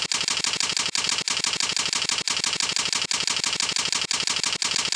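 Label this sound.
keyboard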